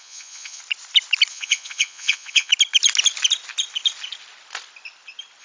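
Osprey giving a rapid series of sharp, high chirping calls that build to a peak about halfway and then fade out. These are alarm calls typical of an osprey warning off a territorial intruder.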